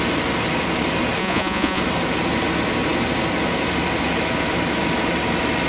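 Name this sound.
diesel engine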